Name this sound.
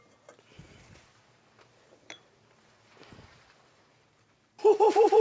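mixing bowl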